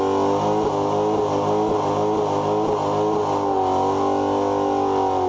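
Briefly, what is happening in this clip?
Pontiac G8 sedan's engine revved hard for a burnout.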